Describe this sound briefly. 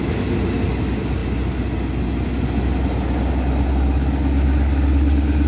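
Diesel-hauled passenger train pulling out: a steady low engine drone under the noise of the coaches rolling past on the rails.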